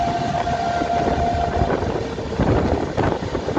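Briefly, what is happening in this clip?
Electric double-decker express coach running at speed, heard from inside: a steady rumble and rattle of wheels on the track.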